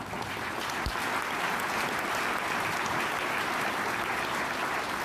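Audience applauding, rising quickly at the start and easing off near the end, with one sharp knock about half a second in.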